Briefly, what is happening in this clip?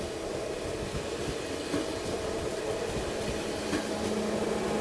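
SNCF TGV Duplex double-deck high-speed train passing close by, with a steady rolling noise of its wheels on the rails.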